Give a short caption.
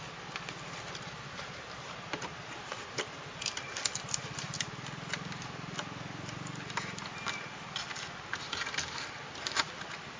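Irregular light clicks, snaps and rustles of hand work with natural materials.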